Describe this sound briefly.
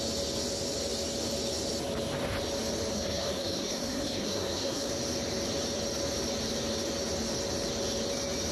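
A CNC vertical turning lathe taking a steady cut on a large metal ring, the carbide insert cutting continuously.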